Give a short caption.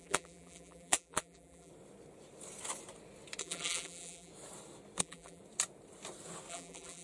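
Hard plastic of an LOL Surprise Under Wraps capsule being handled: scattered sharp clicks as the code switches on its side are pressed.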